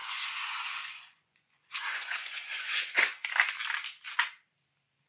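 Clear plastic blister pack crinkling and crackling as it is handled and turned over. A rustle lasts about a second, then comes a run of crackles and light taps, and one short click near the end.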